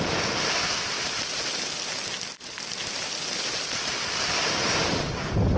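Shattered rock and gravel from a quarry blast raining down and settling with a steady, loud hiss. A second loud, deep boom comes near the end.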